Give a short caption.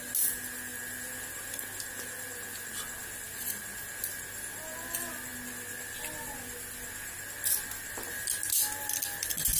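A utility knife working at the edge of a plastic polarizer sheet on a glass tabletop.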